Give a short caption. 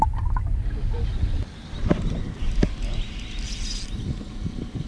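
Muffled sound of a camera held underwater.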